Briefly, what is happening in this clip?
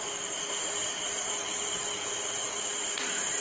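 Steady high-pitched chirring of crickets at night over a constant background hiss.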